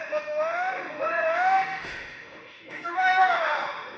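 People yelling encouragement in long, high-pitched shouts that swing up and down in pitch, with a short lull about two and a half seconds in before another loud shout.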